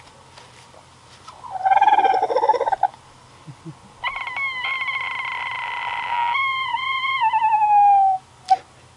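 Roosters crowing at close range: a short crow about one and a half seconds in, then a longer crow from about four seconds that holds a steady note and ends on a falling tail.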